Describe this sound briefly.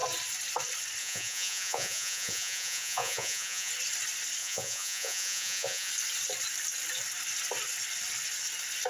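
Diced chicken breast sizzling in oil in a square skillet, with a steady hiss, while a wooden spoon stirs it, knocking and scraping against the pan at irregular moments.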